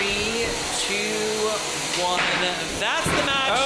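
Voices carrying on a countdown over the final seconds of a 3 lb combat robot fight, rising near the end, with a few sharp knocks from the robots hitting each other.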